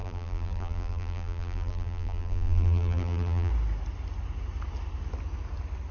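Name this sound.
truck engine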